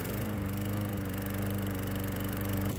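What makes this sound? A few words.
lawn mower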